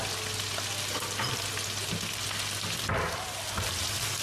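Chopped onions sizzling in hot coconut oil with whole spices in a wok, a steady frying hiss. Scattered clicks and one louder knock about three seconds in.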